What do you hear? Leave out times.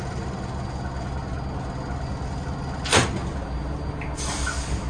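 City bus engine idling steadily while the bus stands still, heard from inside the cab.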